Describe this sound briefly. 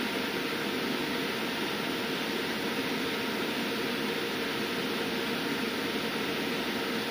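EMotorWerks SmartCharge-12000 EV charger running under load while charging in constant-voltage mode, its current slowly tapering. It gives a steady rushing noise with a faint hum at a couple of fixed pitches.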